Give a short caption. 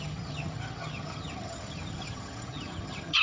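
A rooster crowing over and over.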